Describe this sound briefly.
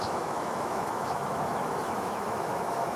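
Honeybees buzzing as they forage on lavender: a steady, overlapping hum. A few short high chirps cut in.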